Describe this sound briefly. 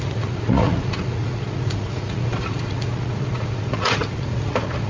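Scattered light clicks and knocks of hands and tools working on a plastic car-console trim piece while a USB socket is set in it. There are a few sharp clicks.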